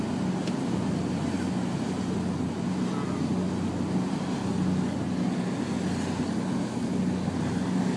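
Engine of a sightseeing water bus under way, a steady low hum heard from inside the passenger cabin.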